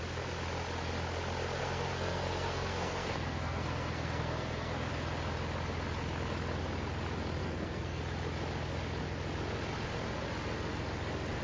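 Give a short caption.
Piper PA-46 single-engine propeller plane running at taxi power: its engine and propeller give a steady, even low drone with a broad rushing noise above it.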